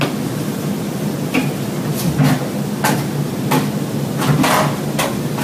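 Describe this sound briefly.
A cat pawing at a door's mail slot flap, which gives irregular faint clicks and clacks.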